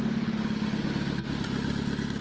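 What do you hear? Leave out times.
Souped-up tractor engine running steadily.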